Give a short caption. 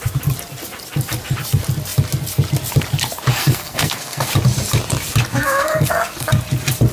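Dogs licking and gnawing at blocks of frozen water holding dog biscuit and frozen vegetables, a fast irregular run of wet lapping sounds with short pauses.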